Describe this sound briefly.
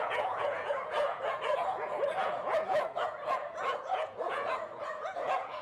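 Many dogs barking and yapping at once, their barks overlapping without a break.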